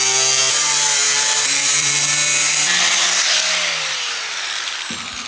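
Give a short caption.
DeWalt angle grinder with a cut-off disc cutting through a car's steel body panel.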